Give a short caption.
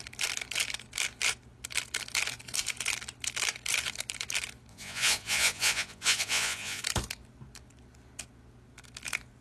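Square-1 puzzle being turned fast through a speedsolve: uneven bursts of plastic clicking and clacking from the layer turns and slices, with short pauses between bursts.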